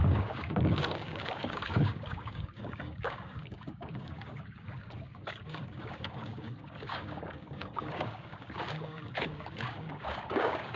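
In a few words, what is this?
boat hull water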